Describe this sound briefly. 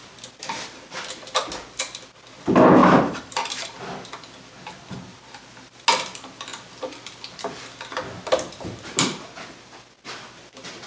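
Hand tools working at a plastic electrical box and its cable overhead: scattered clicks, taps and rattles.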